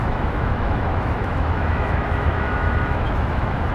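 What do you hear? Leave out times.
A car driving: steady engine and road rumble.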